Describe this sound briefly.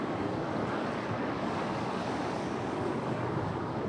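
F-15 Eagle fighter's twin jet engines giving a loud, steady roar as it climbs away after takeoff, the sound swelling and easing slowly.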